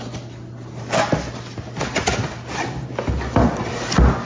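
Cardboard packaging being handled and opened: scraping and rubbing as the outer sleeve slides off the box, with two dull thumps near the end.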